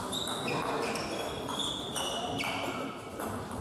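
Table tennis rally: the ball clicking sharply off bats and table, several hits roughly half a second apart, each with a short ringing tail.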